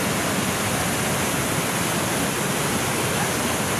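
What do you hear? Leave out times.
Steady, loud rush of a waterfall on the Brule River, heard up close: whitewater pouring over a rock ledge into a churning pool.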